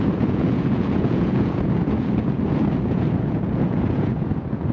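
A van driving, with a steady rush of road and wind noise.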